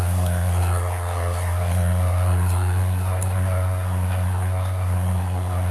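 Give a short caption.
Tractor diesel engine running steadily as a low, even drone while a felled tree is skidded out along a forest track.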